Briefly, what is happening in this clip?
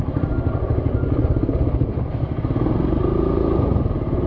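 Small motorcycle engine running while riding over a dirt road, its pitch rising and falling with the throttle, with rumble from wind on the microphone.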